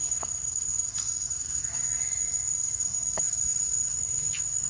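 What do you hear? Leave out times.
Steady high-pitched insect drone held on one tone throughout, with scattered short rustles and clicks of dry leaves as monkeys scuffle on the ground.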